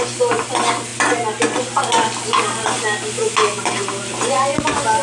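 Metal ladle scraping and clinking against a wok, about two strikes a second, while sliced onions and garlic sizzle in hot oil: the sauté of the aromatics.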